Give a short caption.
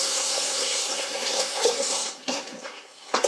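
Kitchen faucet running into the sink, a steady hiss with a few knocks of things in the sink.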